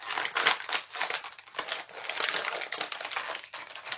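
Toy packaging being handled and unwrapped, crinkling and rustling in irregular bursts.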